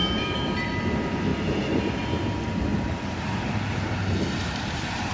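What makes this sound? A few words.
thunderstorm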